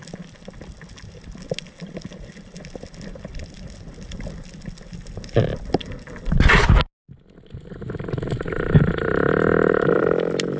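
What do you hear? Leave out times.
Underwater ambience picked up by an action camera in its housing on a coral reef.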